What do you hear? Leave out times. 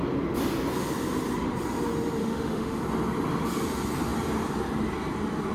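New York City subway train running past along the station track, with loud steel-wheel rumble and a whine that slowly falls in pitch as it slows. Short wheel squeals come several times.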